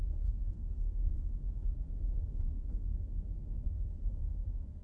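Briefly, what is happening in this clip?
Steady low rumble of a car driving slowly, heard from inside the cabin: engine and tyre noise, with a couple of faint clicks.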